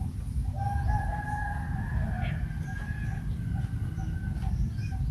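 A rooster crowing: one long drawn-out call starting about half a second in and lasting about four seconds.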